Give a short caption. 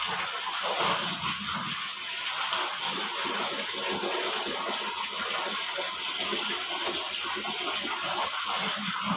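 Clothes being hand-washed in a plastic basin: wet garments lifted, dunked and scrubbed, with water splashing and streaming back into the basin in a continuous wash of sound.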